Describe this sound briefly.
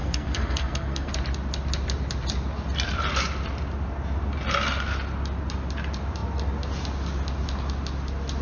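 Shaken cocktail being strained from a metal shaker through a small fine mesh strainer into a glass.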